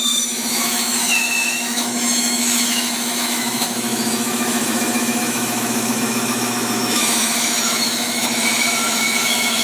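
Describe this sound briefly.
Bandsaw running and cutting through a thick oriental chestnut slab. A steady motor hum runs under a higher whine from the blade in the wood, which wavers in pitch as the slab is fed along a curve.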